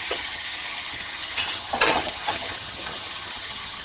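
Turbot frying in hot olive oil with a steady sizzle and crackle, with a few brief clicks about two seconds in.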